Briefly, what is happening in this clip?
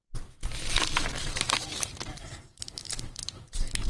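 Bubble wrap and a clear plastic sleeve crinkling and tearing as a card is pulled from a padded mailer and unwrapped.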